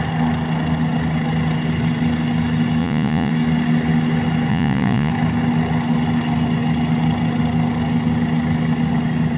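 Helicopter hovering overhead: a steady low engine hum over a fast, even beat of the rotor blades, unchanging throughout.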